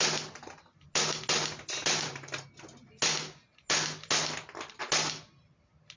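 Green-gas-powered airsoft Glock 18 replica fired on single fire: about a dozen sharp separate shots. They come at an uneven pace of roughly two a second, with a short pause about five seconds in, and each shot has a brief ringing tail.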